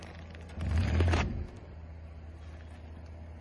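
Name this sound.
car tyre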